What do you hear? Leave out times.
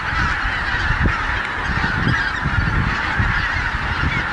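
A large flock of geese calling in flight: a dense, continuous chorus of many overlapping honks, with irregular low thumps underneath.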